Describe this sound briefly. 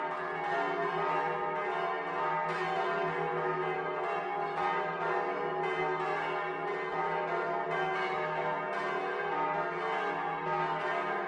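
Several large swinging bronze church bells, the biggest a 1,500 kg bell cast in 1524, ringing together in a full peal. Their strokes overlap continuously at a steady loudness, each ringing out over the others.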